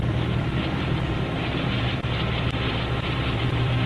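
A steady low hum with a faint hiss behind it, with no distinct events.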